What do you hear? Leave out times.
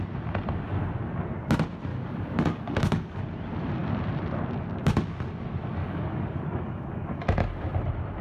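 Aerial fireworks bursting.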